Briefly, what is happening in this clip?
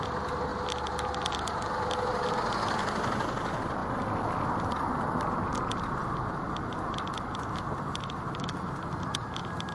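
City road traffic heard from the moving camera in the lane.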